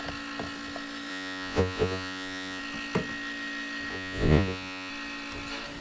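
A small electric fuel pump whining steadily while a tractor is fuelled, with several clicks and knocks as the filler cap is taken off and the nozzle is pushed into the filler neck. A louder clatter comes about four seconds in.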